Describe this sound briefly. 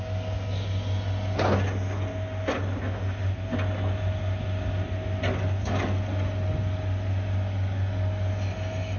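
John Deere 320 skid steer's diesel engine running steadily under load as the machine drives and works its loader arms and bucket, with a whine that comes and goes and several sharp clanks.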